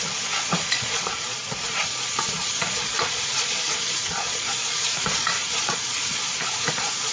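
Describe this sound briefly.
Minced garlic sizzling steadily in hot oil in a small saucepan. A wooden spatula stirring it gives many short, irregular scrapes and taps against the pan.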